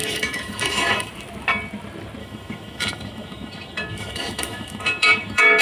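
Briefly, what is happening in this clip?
Metal slotted skimmer clinking and scraping against the wok and plate as fried besan pakoris are lifted out of the oil and tipped off.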